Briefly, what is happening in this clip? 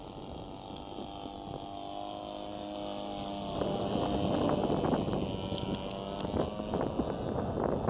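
Two-cylinder petrol engine of a large radio-controlled P-51 Mustang model plane droning in flight, its pitch slowly shifting as it flies past and growing louder.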